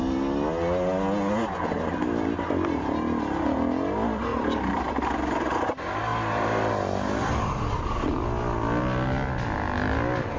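KTM two-stroke TPI enduro dirt bike engine revving up and down repeatedly as it is ridden over a rough trail. About five and a half seconds in it breaks off briefly, then a dirt bike engine again revs and falls with the throttle.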